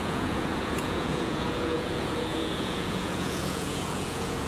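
Steady roadside traffic noise, an even rush of passing vehicles with no single event standing out.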